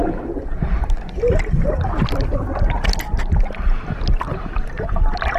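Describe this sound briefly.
Pool water splashing and gurgling around a camera that is dipping in and out of the water beside a cardboard boat, with many sharp knocks and splashes.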